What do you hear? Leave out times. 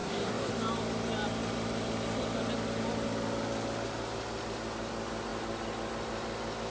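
Electric posho mill running steadily as it grinds maize into flour, with a constant motor hum under a loud, even grinding noise.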